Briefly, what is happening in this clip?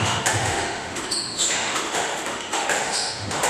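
Squash rally: the ball being struck by the racquets and smacking off the court walls and floor, a quick, irregular series of sharp knocks.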